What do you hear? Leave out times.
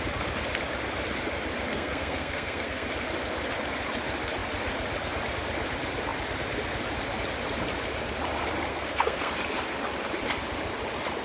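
Water running steadily, the sound of a flowing stream, with scattered small clicks and splashes.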